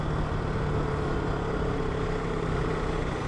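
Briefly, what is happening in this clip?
KTM Duke 200's single-cylinder four-stroke engine and exhaust running steadily under way.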